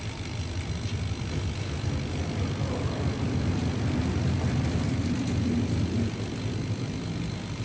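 CO2 laser cutting machine running while it cuts 20 mm acrylic: a steady low mechanical drone that swells a little in the middle and eases near the end.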